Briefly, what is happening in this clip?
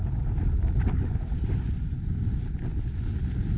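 Wind buffeting a GoPro's microphone on a fast ski run, a heavy steady rumble.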